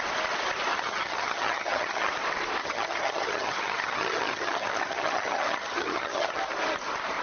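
Audience applauding steadily, a dense, even clapping that does not let up.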